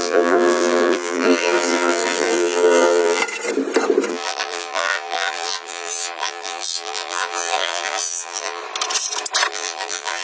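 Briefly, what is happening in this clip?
Scrubbing pad rubbing and scraping over the bottom of a stainless steel sink.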